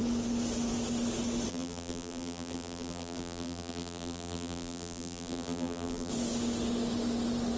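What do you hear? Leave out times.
Satajet 100B spray gun spraying high-build primer: a steady hiss of compressed air from the gun over a constant low hum.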